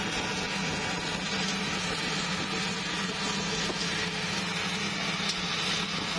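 LiuGong wheel loader's diesel engine running steadily as the loader pushes a pile of dirt with its bucket.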